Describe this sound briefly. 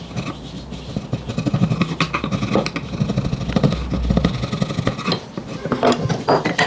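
Woodworking tools working a block of wood.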